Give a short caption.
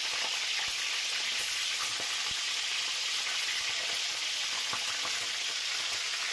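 Swordfish pieces sizzling steadily as they fry in oil in a stainless steel wok.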